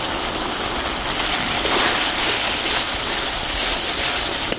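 Spice paste sizzling in hot oil in a metal wok while a metal spatula stirs it: a steady frying hiss, with one sharp knock of the spatula on the pan near the end. The masala is fully fried, the oil having separated from it.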